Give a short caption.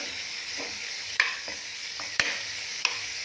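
Chicken gizzards sizzling as they stir-fry with lemongrass and chili in a frying pan. A spoon scrapes and knocks against the pan in quick, irregular strokes.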